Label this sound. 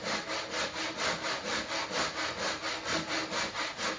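hand saw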